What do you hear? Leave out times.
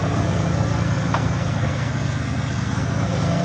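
Diesel engine of an old tandem steel-drum road roller running steadily at idle.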